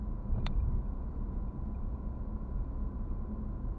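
Moving car's engine and tyre rumble heard inside the cabin, steady and low, with one sharp click about two-thirds of a second in.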